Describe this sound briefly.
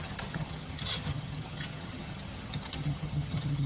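Irregular small metal clicks and snaps as end cutters crimp a 1951 Chevy's metal windlace trim channel closed along the door pillar.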